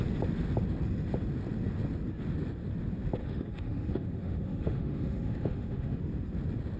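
Wind rushing over the camera microphone during a ride down a bumpy dirt track, with scattered sharp knocks and rattles from the bumps.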